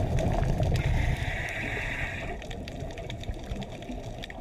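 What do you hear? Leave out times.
Scuba diver breathing underwater through a regulator.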